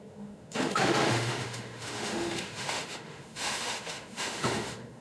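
Oven door opened with a sudden clatter about a second in, then a foil-covered metal baking tray scraped and pushed onto the oven rack, with the aluminium foil crinkling under the hands.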